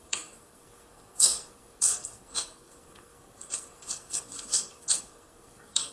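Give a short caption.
Close-miked eating sounds of snow crab legs: meat pulled from the shell and chewed, heard as irregular wet mouth smacks and sharp clicks.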